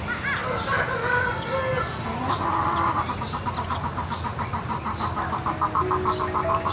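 Chickens clucking, with a fast, even run of clucks through the second half.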